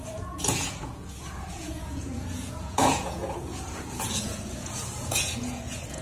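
Metal spoon clinking and scraping in a stainless steel bowl as chopped vegetables are stirred: about five sharp clinks, the loudest about three seconds in.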